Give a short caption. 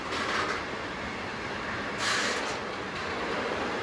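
Freight train of container and tank wagons rolling past, its wheel-on-rail noise steady and growing louder.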